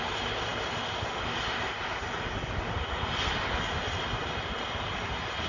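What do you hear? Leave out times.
New Holland combine harvester running steadily as it picks up and threshes canola swaths: a continuous engine and machinery drone, with wind rumbling on the microphone.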